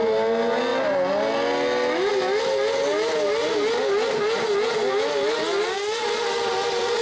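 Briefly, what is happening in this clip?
Two sport motorcycles held at high revs during burnouts and drifting donuts, the engine pitch wavering up and down, over the hiss of spinning rear tyres on tarmac.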